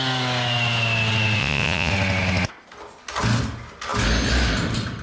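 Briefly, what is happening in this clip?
Two-stroke gas concrete cut-off saw running at high speed, its blade grinding through a concrete foundation wall.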